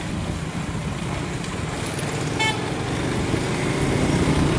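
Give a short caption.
Engine and road noise of a moving vehicle, steady and low.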